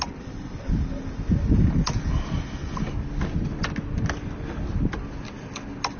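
A few sharp clicks from a hand working the ignition key of a Suzuki Bandit 1250, the loudest about one and a half seconds in and near the end, over a low irregular rumble.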